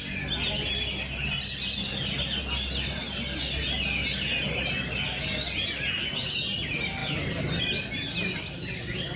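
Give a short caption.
Oriental magpie-robins singing: a dense, unbroken tangle of fast chirps, whistles and trills from several birds at once.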